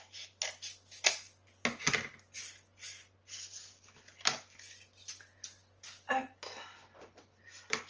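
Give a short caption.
Scissors snipping through decorative paper in runs of short cuts with pauses between, trimming the excess paper from the corners of a paper-covered cardboard frame.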